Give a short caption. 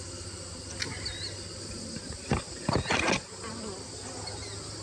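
Honeybees buzzing around an open top-bar hive, with a steady insect hum throughout. Sharp knocks and clicks from the hive's wooden top bars being handled come a few times.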